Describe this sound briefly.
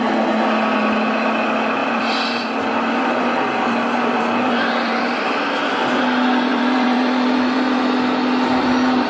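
1/14-scale RC Komatsu D65 bulldozer working: the engine sound from its sound module hums steadily, its pitch stepping up and down under load, over the whirring whine of the electric drive motors and gearboxes.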